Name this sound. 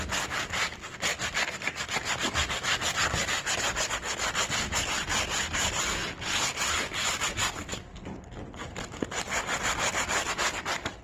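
sanding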